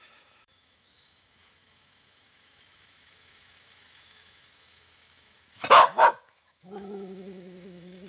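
A dog barks twice in quick succession, sharp and loud, then gives a drawn-out, steady lower call lasting about a second and a half.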